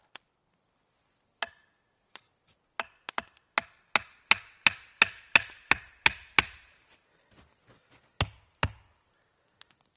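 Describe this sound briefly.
Axe chopping wood: a few single strikes.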